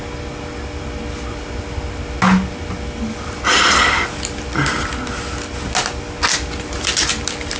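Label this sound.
candy wrapper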